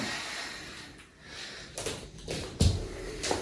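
A person breathing out hard, then scuffs and knocks of someone moving down onto a floor mat, with one loud thump about two and a half seconds in.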